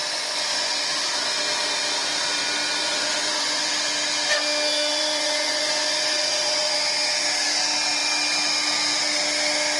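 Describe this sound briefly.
CNC router spindle running at speed while its bit carves into a wood board: a steady high whine with several held tones over the cutting noise.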